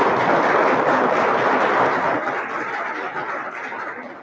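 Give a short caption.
Audience applauding in a church.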